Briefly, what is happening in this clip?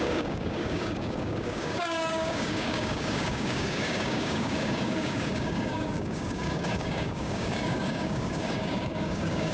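A VL80S electric freight locomotive passes at speed.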